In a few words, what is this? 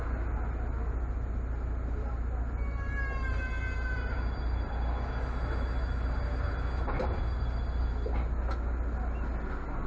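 bus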